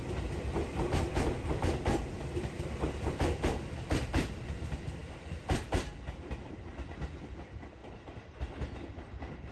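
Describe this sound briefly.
JR 255-series electric multiple unit rolling by, its wheels clattering over rail joints and points in a long run of clicks.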